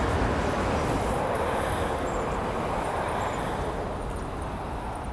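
Steady rushing street noise of passing traffic, slowly fading.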